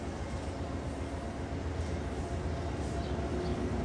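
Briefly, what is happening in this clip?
An Amtrak passenger train's coaches roll past with a steady low rumble and wheels clicking over the rail joints.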